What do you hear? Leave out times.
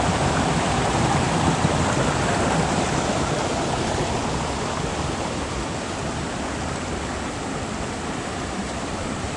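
Shallow mountain stream rushing over rocks and small cascades in a steady flow.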